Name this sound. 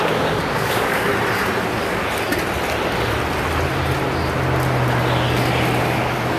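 boat engine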